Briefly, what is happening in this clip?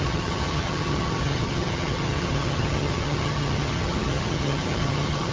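Steady background noise: a low rumble and hiss with a faint steady high tone running under it, without distinct knocks or voices.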